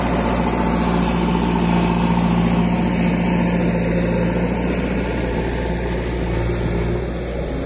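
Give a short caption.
Diesel engines running steadily: a Sonalika tractor idling.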